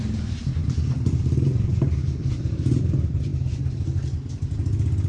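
A small engine running steadily, with a sharp click about one and a half seconds in.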